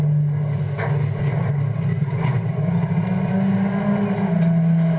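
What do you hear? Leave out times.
A Scorpion automated side-loader refuse truck's engine and hydraulics run steadily through a packer cycle.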